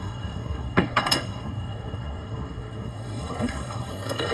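Steel recline rod of an antique Koken barber chair being slid into its guide sleeve in the chair base, with a few quick metal clinks about a second in and faint metal scraping near the end.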